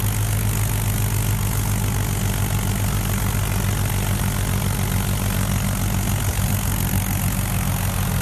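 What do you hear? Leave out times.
Mahindra 475 DI tractor's four-cylinder diesel engine running steadily, pulling and driving a straw reaper.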